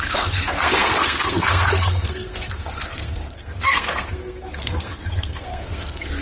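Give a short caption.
Water splashing and trickling as a wet cast net is hauled up out of a pond.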